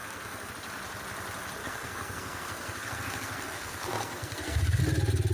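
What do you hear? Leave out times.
Motorcycle engine running while riding, under a steady rush of wind and road noise.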